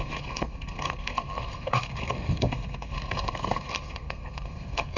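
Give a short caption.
Paper die-cut embellishments rustling and small pieces clicking against a cardboard box as hands sort through them.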